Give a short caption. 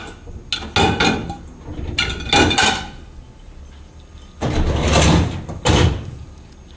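A string of separate knocks and clinks, each ringing briefly.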